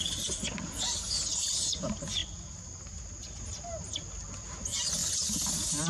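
Bursts of dry rustling, around one and a half seconds in and again near the end, over a steady high insect drone. A voice sounds briefly at the start and again near the end.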